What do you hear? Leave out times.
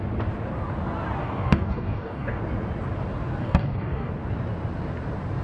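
Fireworks shells bursting about a kilometre away.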